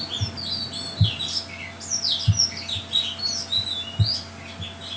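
Small birds chirping and twittering in the background, many quick rising and falling calls. Soft low thumps are heard about seven times at irregular intervals, the loudest a little after a second in.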